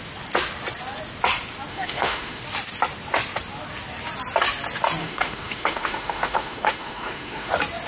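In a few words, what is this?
bamboo chopping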